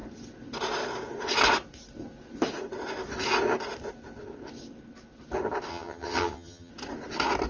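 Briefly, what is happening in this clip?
Felt-tip marker scratching faintly across paper in a series of short cursive strokes as a word is written out.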